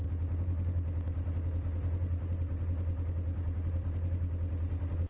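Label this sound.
footsteps, dog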